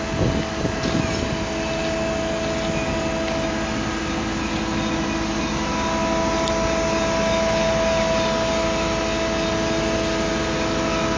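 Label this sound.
crane engine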